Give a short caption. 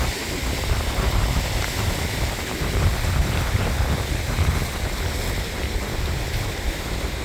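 Wind buffeting the microphone in uneven gusts, over a steady rushing hiss of a mountain stream running down rocky cascades.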